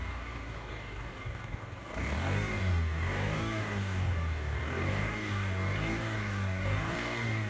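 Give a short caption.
50cc moped scooter engine idling and revved over and over with throttle blips, its pitch rising and falling again and again.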